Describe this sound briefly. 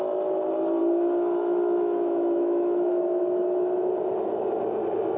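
Bass boat outboard motor running hard under throttle.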